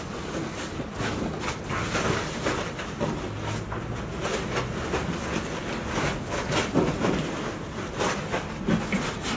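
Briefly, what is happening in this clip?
Golden retriever puppies rooting through and tugging at shredded paper: irregular rustling and crinkling.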